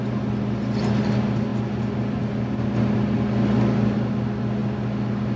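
John Deere 70 Series combine engine running steadily at high idle, heard inside the cab as an even low hum, as the header calibration requires.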